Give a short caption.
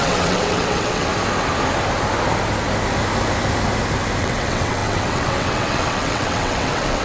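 Steady rumble of motor vehicles on a city street.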